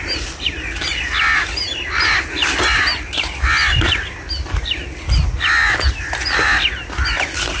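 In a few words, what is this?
bird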